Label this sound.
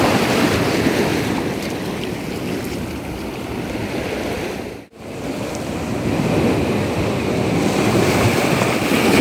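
sea waves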